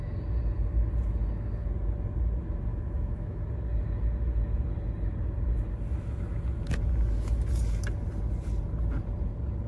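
Steady low rumble of a car's engine and road noise heard from inside the cabin while the car creeps along in slow traffic, with a faint steady hum over it. A single faint click comes about seven seconds in.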